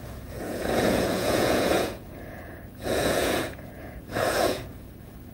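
A woman blowing her nose into a tissue: one long blow of about a second and a half, then two shorter blows.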